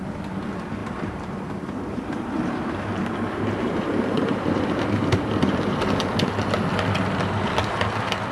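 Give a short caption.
OO gauge model train running past along the layout's track: a steady hum and rolling noise with many sharp clicks of the wheels over rail joints.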